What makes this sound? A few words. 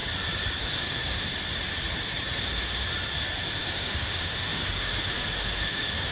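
insects and bird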